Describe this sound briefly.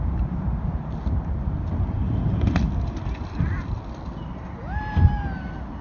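A child's kick scooter rolling over a concrete skate park surface, with a low steady rumble and a few sharp knocks as the wheels hit bumps and ramp edges.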